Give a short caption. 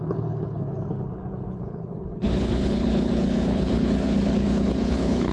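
KTM 990 motorcycle V-twin engines running under throttle.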